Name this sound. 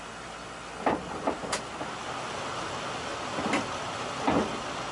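metal tools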